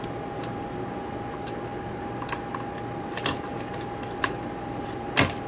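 Scattered small, sharp clicks and taps of a screwdriver and small parts against the opened laptop as a slipping part is worked into place. The loudest click comes about five seconds in. A faint steady high tone runs underneath.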